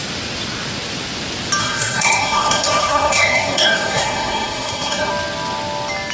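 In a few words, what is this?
chimes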